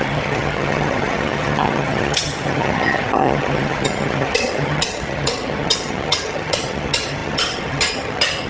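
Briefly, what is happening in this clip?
Butcher's knife chopping through a goat carcass's ribs onto a wooden chopping block.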